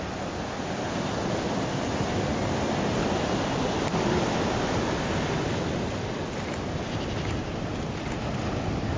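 Ocean surf washing onto a shingle beach: a steady rush that swells a little around the middle.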